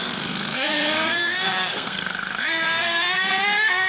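Small nitro glow engine of a Thunder Tiger MTA4 RC monster truck revving up and down as it is driven; its high-pitched note drops and then climbs sharply twice.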